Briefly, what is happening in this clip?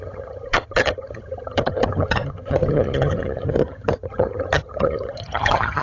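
Muffled water sloshing and gurgling around a submerged camera, with scattered sharp clicks and knocks.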